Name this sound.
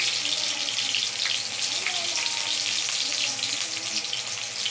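frying onions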